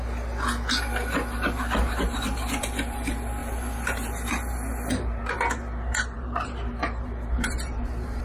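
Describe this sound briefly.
Two metal scrapers chopping and scraping an ice cream mixture on a steel cold plate, with quick irregular metal taps and clicks as the blades strike the plate.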